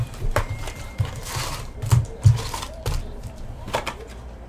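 Hands opening a cardboard hockey card hobby box and pulling out its foil packs onto the table: scattered clicks and light knocks, a rustling slide about one and a half seconds in, and two low thumps just after two seconds.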